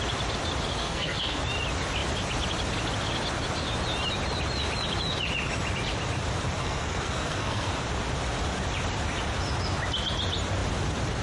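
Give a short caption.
Outdoor ambience: scattered short bird chirps and quick trills over a steady background hiss.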